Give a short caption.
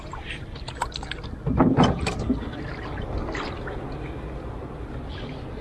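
Wooden paddle stroking through the water beside a small wooden canoe. A loud splashing stroke comes first.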